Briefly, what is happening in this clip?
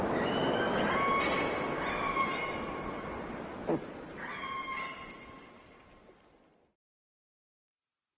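Ocean soundscape recording of whale calls.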